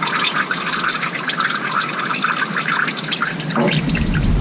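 Warm engine oil draining from the oil pan in a thin stream, a steady patter of small drips and trickling. Near the end a low rumble of wind buffeting the microphone swells up.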